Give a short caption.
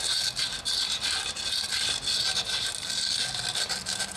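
Fine-grit emery cloth rubbed by hand inside a steel collet bore in quick, continuous back-and-forth scratchy strokes, sanding away buildup on its low side to cut the collet's run-out.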